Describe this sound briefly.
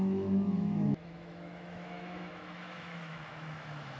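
Historic rally cars, among them a first-generation Volkswagen Golf, accelerating hard on a special stage: the engine note climbs and falls back again and again as they change up through the gears.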